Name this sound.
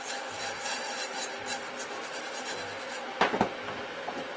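rice in pan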